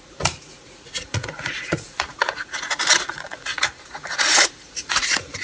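Cardboard tea advent calendar being opened by hand: its front panel lifted and a small cardboard drawer and tea box pulled out. A string of cardboard scrapes, rubs and light clicks, loudest about three and nearly four and a half seconds in.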